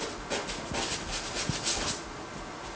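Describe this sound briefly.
Soft, irregular rustling and rubbing from a person moving about and handling things, over a faint steady hum.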